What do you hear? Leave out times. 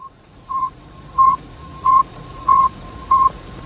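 Sputnik 1's radio signal as received by radio.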